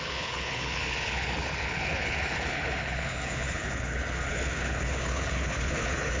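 Chevrolet Camaro running on a chassis dynamometer and winding down: a steady low rumble under several high whines from the engine, driveline and dyno rollers, all falling slowly in pitch.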